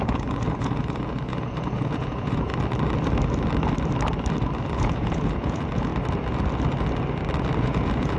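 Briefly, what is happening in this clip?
Steady riding noise from a moving vehicle on wet streets: a low engine and road drone with wind on the microphone.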